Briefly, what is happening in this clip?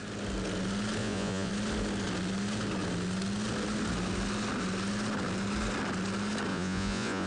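Wood chipper working, driven by a tractor engine.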